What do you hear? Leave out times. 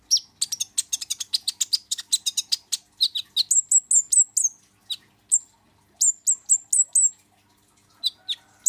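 Male purple-throated sunbird (kolibri ninja) singing non-stop in a rapid chatter of sharp, high chirps and short trills.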